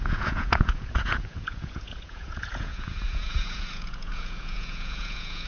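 Water splashing at the side of the boat as a released lake trout kicks free of the hands, then the steady hum of the boat's motor running while trolling.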